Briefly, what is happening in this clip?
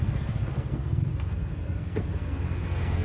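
Diesel engine of a Freightliner Century Class tractor unit idling steadily.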